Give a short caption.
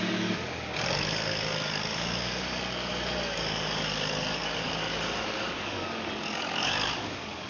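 Wheel loader's diesel engine working, revving up and down again and again.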